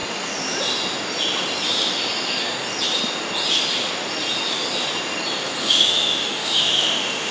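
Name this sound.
bird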